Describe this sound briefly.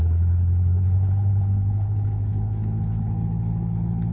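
Dune buggy engine running steadily while driving over a sandy trail, heard from inside the buggy as a loud, even low drone.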